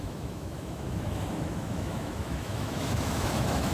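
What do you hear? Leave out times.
Ocean surf washing up a beach.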